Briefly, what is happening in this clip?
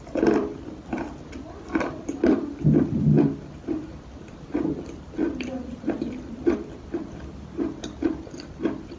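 Biting and chewing of a soft, moist white clay and chalk paste: an irregular run of wet chews and short clicks, with no steady rhythm.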